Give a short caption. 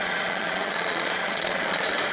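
Red electric hand mixer running at speed, its beaters whipping egg whites and sugar into meringue in a bowl: a steady motor hum under a rough whirr that swells and dips as the beaters move through the mixture.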